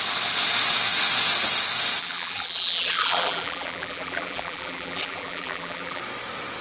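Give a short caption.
Haas VF-3's geared 20 hp spindle running at its top speed of 7,500 RPM with a loud, steady high whine.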